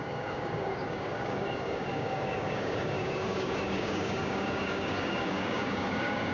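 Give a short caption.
Two Pacific National 81 class diesel locomotives hauling an empty grain train approach, their engine noise growing steadily louder.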